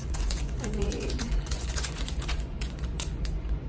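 Small clear plastic bags of carded earrings being handled, giving a quick, irregular run of small sharp clicks and crinkles that thins out near the end. A steady low hum runs underneath.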